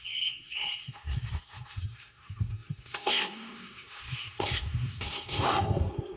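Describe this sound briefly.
Long metal ladle stirring and scraping a thick masala around a large iron kadai, with a light sizzle underneath.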